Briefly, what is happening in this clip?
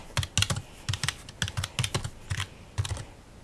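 Computer keyboard typing.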